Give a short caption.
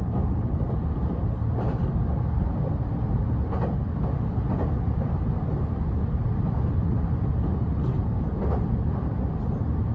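A heavy vehicle running close by.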